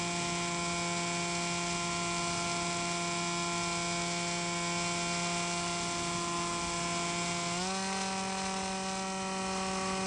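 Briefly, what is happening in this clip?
Electric pusher motor and propeller of a Bixler 2 RC foam plane buzzing steadily in flight, with air rushing past.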